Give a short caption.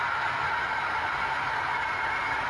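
Model Class 60 diesel locomotive running slowly along model railway track, its motor and wheels giving a steady whirr.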